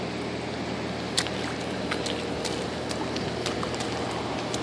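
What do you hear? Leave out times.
Toddler's boots stepping and splashing lightly in a shallow puddle on gravel: a few small splashes and clicks over a steady low hum and hiss.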